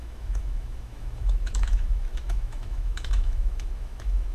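Typing on a computer keyboard: irregular runs of keystrokes, over a steady low hum.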